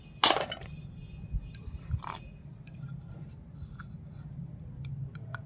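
Small plastic and steel toy kitchen pieces being handled: a sharp clink with a short ring about half a second in, as a piece is set down on a concrete floor, then light clicks and taps as a small plastic toy microwave is picked up and turned in the hands.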